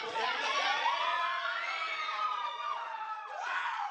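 A group of young people cheering and whooping together, several voices holding long shouts that slide up and down over each other, with a fresh burst of shouting near the end.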